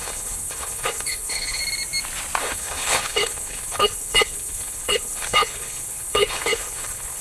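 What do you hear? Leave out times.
Metal detector sounding short, pitched beeps at uneven intervals.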